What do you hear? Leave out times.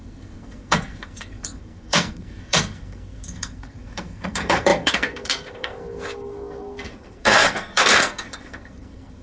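Metal hand tools clinking and knocking as a ratchet, extension and spark plug socket are handled around the engine. The clinks are scattered and sudden.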